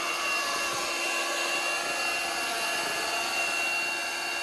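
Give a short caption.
Heavy electric drill driving a reduction gearbox to screw a steel pile into the ground, running steadily under load with a high gear whine.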